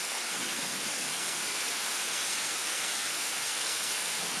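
Heavy thunderstorm rain pouring down, a steady even hiss.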